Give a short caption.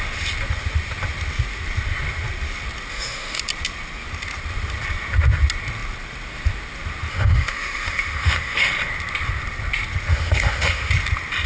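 Handling noise from a climber moving on a tree trunk, picked up by a body-worn camera: irregular low thumps and rustling as clothing, rope and gear brush the microphone, with a few sharp clicks and a faint steady high hiss underneath.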